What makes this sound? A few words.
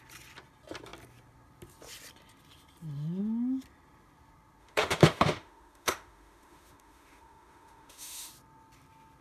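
paper trimmer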